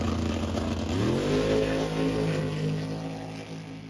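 A drag race car's engine goes from a low rumble to a quick rise in pitch about a second in, then holds a high, steady pitch as the car accelerates away, fading toward the end.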